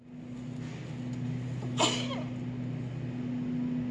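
A woman sneezing once into her shirt about two seconds in, a short muffled burst, over a steady low electrical hum.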